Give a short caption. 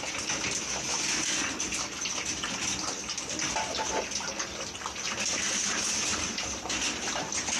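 A litter of six-week-old Belgian Malinois puppies lapping milk from a steel bowl: a busy run of quick wet laps and clicks of tongues and muzzles against the bowl.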